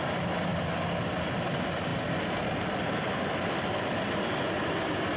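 WD102Pro combine harvester working under load as it cuts and threshes standing rice, its Mitsubishi 4G33 engine and threshing gear making a loud, steady mechanical drone with a constant high hiss over it.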